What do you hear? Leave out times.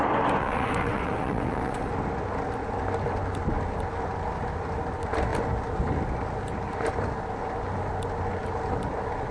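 Riding a bicycle.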